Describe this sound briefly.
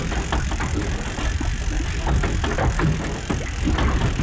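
Low, steady rumble of wind and water around a small fishing boat at sea, with a few faint scattered knocks.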